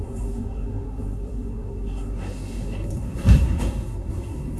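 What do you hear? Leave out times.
Steady low hum under scattered knocks and clatter of things being handled at a table.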